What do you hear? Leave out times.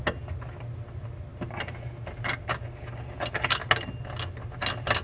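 Small fittings clicking and rattling as a hand works the reverse osmosis faucet's mounting hardware up under the sink by feel.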